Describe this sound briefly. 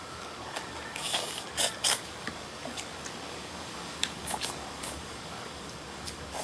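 Close-up sounds of eating crab and seafood by hand.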